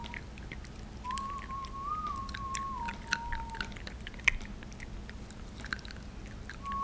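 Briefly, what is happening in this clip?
Shiba Inu puppy chewing a crispy treat, with many small sharp crunches as it breaks into crumbs. Thin whistle-like tones run through it, stepping up and down in pitch.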